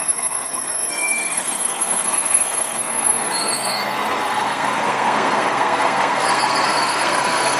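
JR Shikoku KiHa 32 diesel railcar pulling slowly into the platform, its rolling noise growing as the front end comes alongside. A thin high squeal joins in during the last couple of seconds as it slows.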